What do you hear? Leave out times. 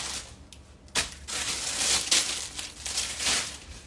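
Close rustling and crinkling noise at the phone's microphone, in two stretches.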